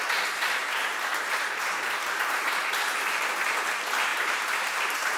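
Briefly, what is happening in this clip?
Audience applauding.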